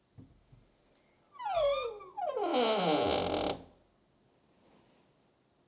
Soundscapes > Indoors
Creaking wooden door v11
Door, Room, Wooden